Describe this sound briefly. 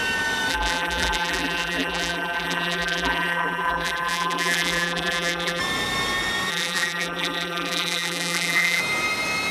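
2009 Subaru WRX's turbocharged flat-four engine and drivetrain running hard on a chassis dyno, a loud steady whine climbing in pitch.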